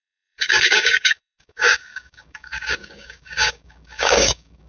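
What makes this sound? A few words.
paper slips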